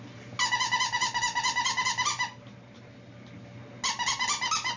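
A squeaky plush toy squeaking in two bursts of rapid, high, steady-pitched squeaks, the first about two seconds long, the second about a second later and shorter.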